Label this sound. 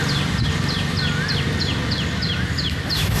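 bird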